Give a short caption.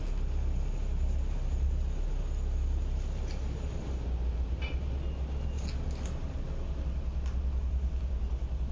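Road traffic running past with a steady low rumble.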